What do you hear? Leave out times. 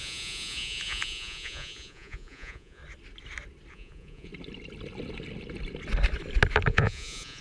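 A scuba diver breathing through a demand regulator, about four breaths.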